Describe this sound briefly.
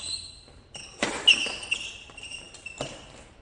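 Badminton rackets striking a shuttlecock in a doubles rally.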